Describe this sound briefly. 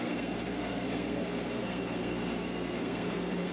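Dozens of Bitmain Antminer S19 miners running together, their cooling fans making a loud, steady whir with a constant hum underneath.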